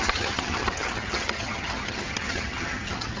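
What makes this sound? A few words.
applause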